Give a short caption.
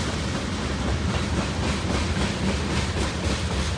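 Freight cars of a Union Pacific mixed manifest train rolling past close by: a steady rumble of steel wheels on the rails with faint, rapid clicking.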